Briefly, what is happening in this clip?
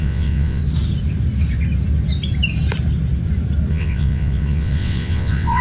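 Baby monkey calling for its missing playmate.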